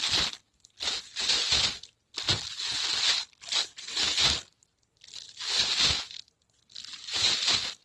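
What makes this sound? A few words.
plastic bag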